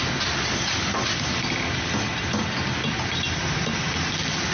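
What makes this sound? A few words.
noise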